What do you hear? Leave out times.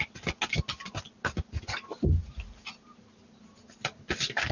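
An oracle card deck being shuffled by hand.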